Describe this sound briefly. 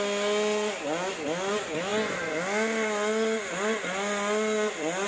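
Two-stroke chainsaw cutting wood.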